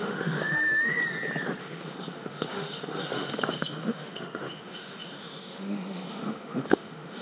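Outdoor ambience with birds chirping over a steady background hiss: a thin rising whistled note about half a second in, faint high chirps in the middle, and a few sharp clicks, the clearest near the end.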